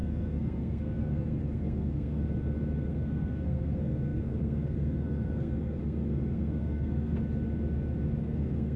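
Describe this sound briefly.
Steady cabin drone of a Boeing 737-800 in flight, heard from inside near the wing: its CFM56-7B engines and the airflow, with a thin steady whine held over the low roar.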